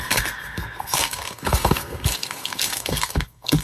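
Journals and a notepad in a clear plastic bag being handled and shifted on a desk: irregular crinkling of the plastic and soft knocks as they are set down.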